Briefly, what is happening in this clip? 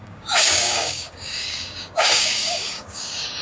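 A child blowing on a dandelion seed head.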